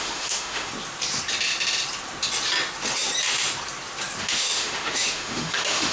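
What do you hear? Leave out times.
Irregular clicks, clinks and short scrapes of hard objects being handled.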